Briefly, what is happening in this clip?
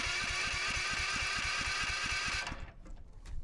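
Electric starter cranking a single-cylinder four-stroke petrol engine (a 6.5 hp Honda GX200 clone).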